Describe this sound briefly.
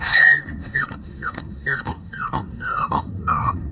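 A puppy whimpering.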